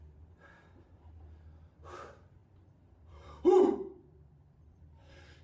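A weightlifter breathing hard while setting up over a barbell: a short breath about two seconds in, then a sharp, loud gasp a little before the four-second mark, and fainter breaths near the end.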